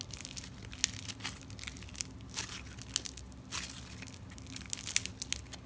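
Crunchy floam slime packed with micro foam beads being stretched and squeezed by hand, giving faint, irregular crunches and crackles, with a few sharper ones near the end.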